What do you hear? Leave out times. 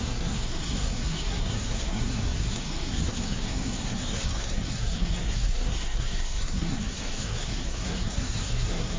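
Torrential rain beating on a moving car's roof and windshield, with tyres hissing through water on the road: a loud, steady noise heard from inside the car.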